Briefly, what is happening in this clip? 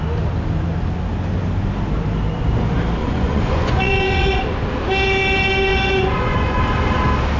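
Street traffic heard from a moving vehicle: a steady engine and road rumble.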